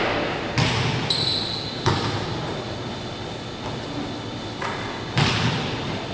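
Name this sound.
basketball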